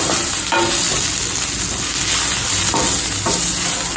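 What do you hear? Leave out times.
Chopped onion, tomato and freshly added spice powders sizzling in oil in a kadai while a wooden spatula stirs them, with a few sharp knocks and scrapes of the spatula against the pan over a steady frying hiss.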